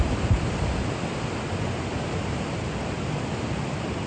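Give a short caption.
Steady rush of a shallow rocky river running over stones.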